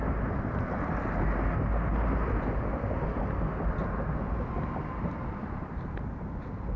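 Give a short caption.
Wind buffeting an action camera's microphone outdoors: a steady rushing noise with an uneven low rumble that swells and fades, and no distinct events.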